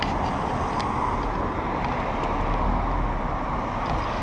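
Busy main-road traffic, cars and a van passing close by, heard as a steady rush of engines and tyres on tarmac, with a few faint clicks near the start.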